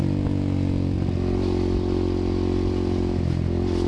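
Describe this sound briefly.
Husqvarna 630 supermoto's single-cylinder four-stroke engine, breathing through FF By Fresco slip-on exhausts with the dB killer removed, repeatedly revving up and backing off.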